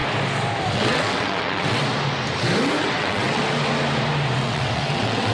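Monster truck engine revving hard, its pitch climbing and dropping as the throttle is worked, loud throughout.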